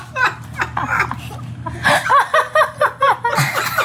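Laughter: short, quick, high-pitched laughs repeated in a run about two seconds in, with softer laughing before it.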